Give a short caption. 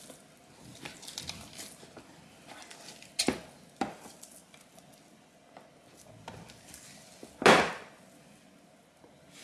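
Hands kneading and squeezing sticky rye sourdough dough in a clear plastic container: soft squishing and rubbing.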